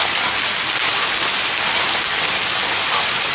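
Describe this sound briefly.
Steady rain falling on a garden fish pond: an even, high hiss of drops on water, sprinkled with sharper single drips and a few louder single drops.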